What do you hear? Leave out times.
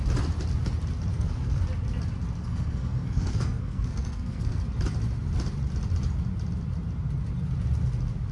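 Inside a 2016 Blue Bird Vision school bus under way: a steady low engine drone.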